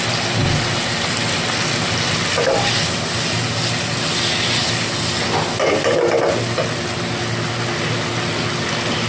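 Spiced curry paste sizzling steadily in mustard oil around fried eggs and potatoes in a non-stick pan. A spatula knocks lightly about two and a half seconds in and clatters against the pan around five and a half seconds in.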